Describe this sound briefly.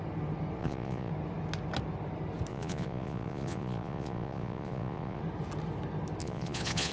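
Scattered light clicks of trading cards and a clear plastic card holder being handled over a steady low hum.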